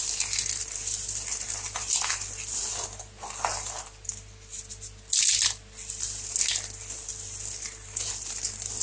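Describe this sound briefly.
Dry, crispy crumbs of recycled soap crunching and crackling as a hand crushes and scoops them.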